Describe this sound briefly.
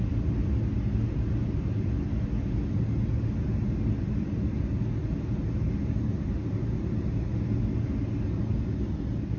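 Boeing 777-300ER taxiing, heard from inside the cabin: a steady low rumble from its GE90-115B turbofans at taxi thrust and the wheels rolling on the taxiway.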